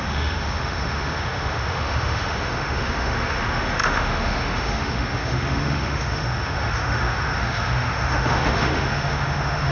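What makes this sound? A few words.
traffic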